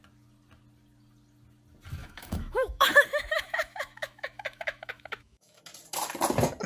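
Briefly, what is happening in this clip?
A faint steady hum with a few small clicks.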